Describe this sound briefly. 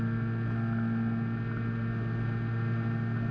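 Electric motor and propeller of a Skyhunter FPV model plane, heard from its onboard camera, running with a steady buzzing hum.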